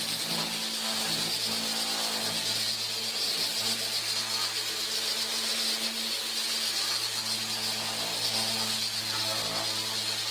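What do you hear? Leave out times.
Electric sander running steadily on an oak tabletop.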